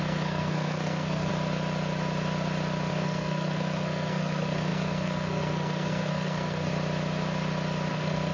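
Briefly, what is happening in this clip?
Small gas engine on a trailer-mounted metal roll-forming machine, running steadily with an even hum.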